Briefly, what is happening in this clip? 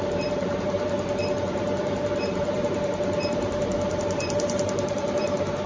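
RevLite SI Q-switched Nd:YAG laser firing rapid pulses at the skin, a fast steady ticking over the console's constant pitched hum.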